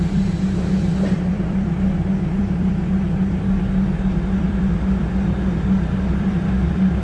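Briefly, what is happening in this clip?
Diesel train's engine running with a steady low drone throughout.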